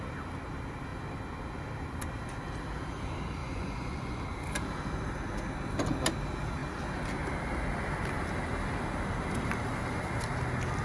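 ATM working through a cash withdrawal: a steady mechanical whir, with sharp clicks about five and a half seconds in and a louder clunk near the end as the cash dispenser presents the notes.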